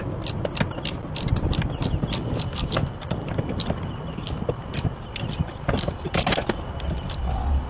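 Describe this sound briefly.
Hand ratchet wrench clicking in quick runs as bolts on a jet ski's handlebar clamp are worked loose, with metal-on-metal taps and knocks from handling the bars.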